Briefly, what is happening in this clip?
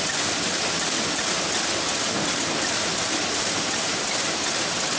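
Mini-cone forming machine running at speed: a fast, even mechanical clatter of regular clicks over a steady whir.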